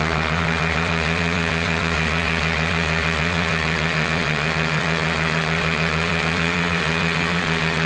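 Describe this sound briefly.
Miniplane Top 80 paramotor, its single-cylinder two-stroke engine and propeller running at a steady throttle.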